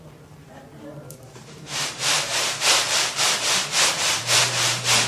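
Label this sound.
scraping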